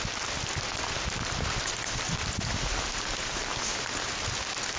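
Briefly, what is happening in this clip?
Steady rain falling on leaves and ground: a continuous hiss with scattered sharp ticks of single drops.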